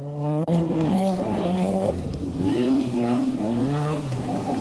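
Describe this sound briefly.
Rally car engines on a dirt slalom course, revved hard and backing off again and again through gear changes and corners, so the engine note keeps climbing and dropping in pitch.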